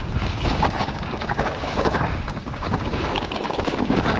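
Wind buffeting the action-camera microphone over a Commencal Meta Power 29 electric mountain bike rolling fast down a rocky trail: tyres rumbling over loose stones, with a constant run of small knocks and rattles from the bike.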